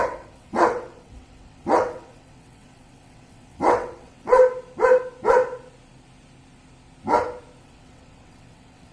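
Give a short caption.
German Shepherd barking.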